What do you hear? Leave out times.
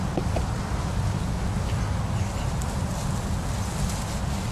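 A person blowing long breaths into a broom sedge tinder bundle to bring a char ember to flame, over a steady low rumble.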